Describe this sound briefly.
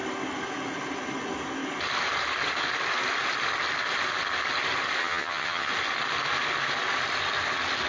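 Boneless chicken pieces sizzling and bubbling in hot oil and their own juices in a wok on a high flame, a steady hiss, with a couple of sharp clicks from the wooden spatula.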